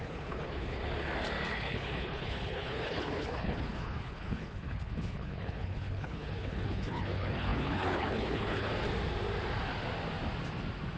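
Riding noise from a motorcycle moving along a road: a steady mix of engine and wind rushing past the microphone, a little louder about two-thirds of the way in.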